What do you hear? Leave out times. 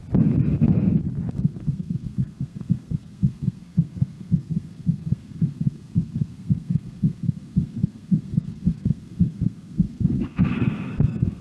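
A woman's heart beating fast and steadily after a workout, a regular series of low thumps.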